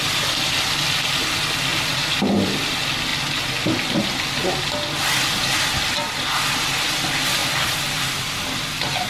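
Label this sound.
frying food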